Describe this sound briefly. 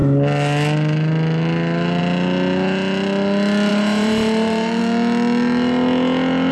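Ford Mustang V6 with bolt-on intake and exhaust on a chassis dyno, making a full-throttle pull.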